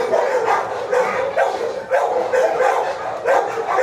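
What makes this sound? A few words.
dogs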